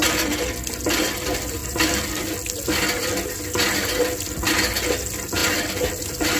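Water from a miniature hand pump's spout splashing into a small steel bucket, gushing in pulses about once a second.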